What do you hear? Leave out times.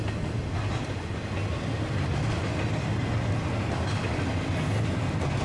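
Freight train cars rolling past with wheels clattering over the rails.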